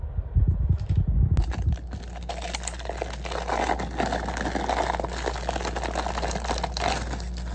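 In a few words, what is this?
tea bag packet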